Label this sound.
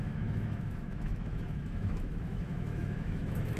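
4WD engine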